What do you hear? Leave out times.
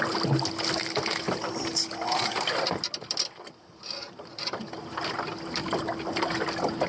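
Clicks and knocks of fishing gear being handled in a small boat, over a steady hum.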